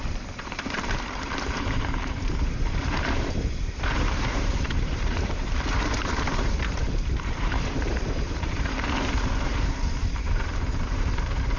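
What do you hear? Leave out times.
Wind buffeting the camera microphone while a downhill mountain bike rolls fast over a loose dirt-and-gravel trail, its tyres crunching over stones and the bike rattling with frequent small knocks.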